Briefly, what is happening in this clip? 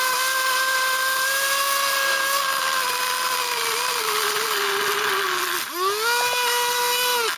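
Small electric motor of an RC model car whining steadily at full speed as it spins a rear wheel against asphalt in a burnout, while the overheating motor burns out and the car catches fire.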